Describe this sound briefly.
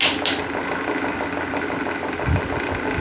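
Small electric desk fans running: a steady motor hum and whir of spinning blades.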